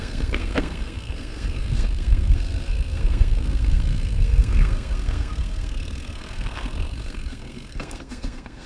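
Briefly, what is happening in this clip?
2018 Norco Range full-suspension mountain bike descending a dirt singletrack: a steady low rumble of tyres on dirt and wind, swelling now and then, with a few sharp clattering knocks as the bike rattles over rocks.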